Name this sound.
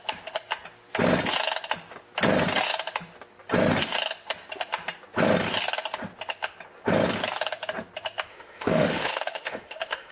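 chainsaw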